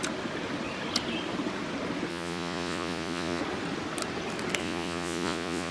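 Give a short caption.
A shallow, rocky stream babbling steadily, with scattered sharp clicks and smacks of chewing close to the microphone.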